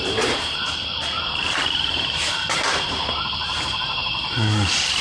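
Calling insects outdoors: a steady high drone with two short pulsed trills, about two seconds in and near the end, and a few sharp clicks in between.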